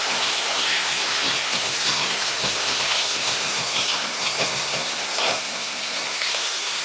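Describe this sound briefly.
Metal tongs and utensils clatter against trays and a wok in quick, irregular clicks.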